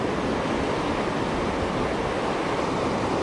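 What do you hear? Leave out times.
Steady rushing of wind and sea surf, an even noise with no let-up.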